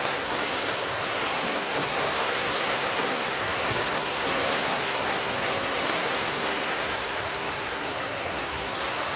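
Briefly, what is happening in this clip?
Steady rushing, water-like noise with slow gentle swells: the echoing ambience of an indoor swimming pool.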